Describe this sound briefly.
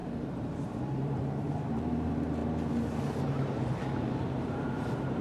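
Car engine and tyres on a wet road, heard from inside the cabin.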